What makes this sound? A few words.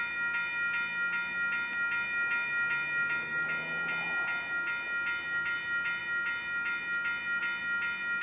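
crossing bell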